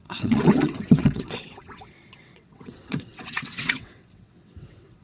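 Soapy water sloshing and splashing as an engine cylinder head is moved and lifted in a soaking tub, loudest about half a second to a second in, with smaller splashes around two and a half to three and a half seconds in.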